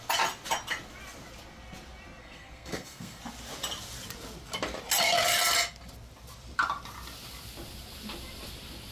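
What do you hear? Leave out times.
Kitchenware being rummaged and shifted on cupboard shelves: dishes, bowls and containers knocking and clinking against each other in scattered bursts.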